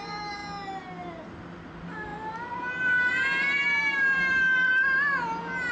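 Cats yowling at each other in a territorial standoff: long, drawn-out wails. One falls in pitch at the start, then a louder, higher yowl rises about two seconds in and holds for about three seconds, wavering before it falls away.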